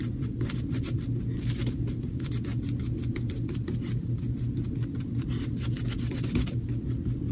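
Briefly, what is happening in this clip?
Soft badger shaving brush (Declaration Grooming B4) swirling shaving-soap lather on a face: faint, continuous scratchy brushing. The lather is being worked with added water because it is still not slick enough.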